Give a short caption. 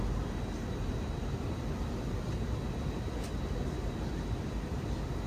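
Airbus A321 airliner cabin noise during the descent to land: a steady low rush of engine and airflow heard from a window seat by the wing, with a faint steady high whine.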